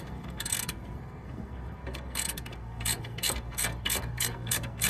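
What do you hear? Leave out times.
Hand ratchet wrench clicking as it runs down an alternator mounting bolt.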